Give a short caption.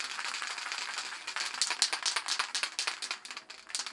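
Montana White aerosol spray can spraying through its stock cap in a long hiss crackling with spatters, the cap spitting paint.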